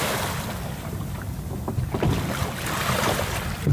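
Water sloshing and slapping against a small boat's hull, with wind buffeting the phone's microphone. There is a dull knock about two seconds in and a louder, sharper one just before the end.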